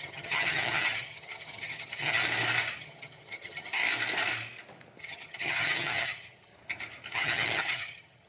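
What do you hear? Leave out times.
Small drum concrete mixer running.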